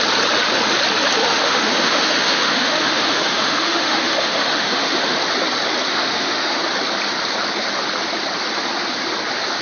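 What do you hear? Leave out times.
Rock waterfall pouring over a stone ledge into a swimming pool: a steady splashing of falling water.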